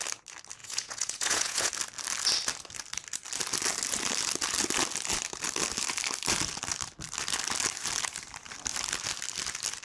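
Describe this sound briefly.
Clear plastic packaging crinkling and crackling continuously as it is handled and unwrapped by hand.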